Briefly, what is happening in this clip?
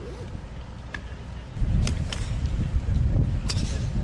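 Golf clubs striking balls on a practice range.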